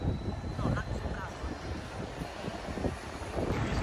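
Outdoor city street ambience: wind buffeting the microphone over a low, uneven rumble of traffic, with two short high chirps about a second in.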